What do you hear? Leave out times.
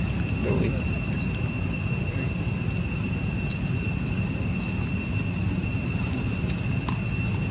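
Insects droning: one steady, unbroken high-pitched tone with a fainter higher one above it, over a constant low rumble.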